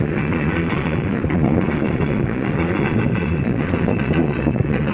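Freight train of covered hopper cars rolling past, with a steady loud rumble of steel wheels on the rails.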